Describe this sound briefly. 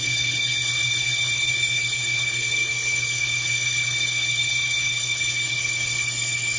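Powermatic bandsaw running steadily as it cuts a thick redwood board: a constant motor hum under a steady high whine from the blade.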